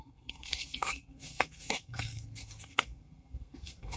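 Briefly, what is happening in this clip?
Garden trowel scooping and scraping dry soil in a plastic pot: a quick, irregular run of gritty scrapes and crunches.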